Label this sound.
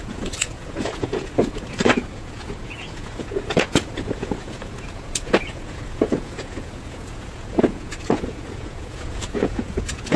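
handling noise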